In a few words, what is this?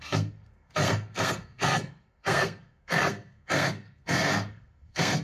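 hammer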